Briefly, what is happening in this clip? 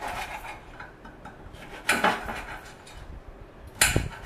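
Knife cutting oranges on a cutting board.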